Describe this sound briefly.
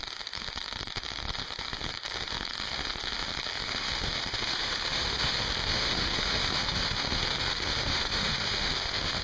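Several TNT Star Voyager ground fountain fireworks burning together: a steady hiss with dense crackling.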